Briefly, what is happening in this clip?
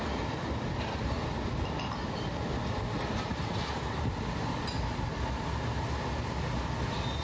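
Gas burners under claypots of simmering soup burning with a loud, steady rushing noise, with a few faint clinks of utensils.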